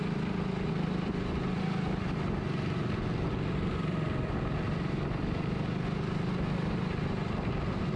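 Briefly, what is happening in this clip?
Quarter midget race car's small engine running steadily at racing speed, heard from on board the car.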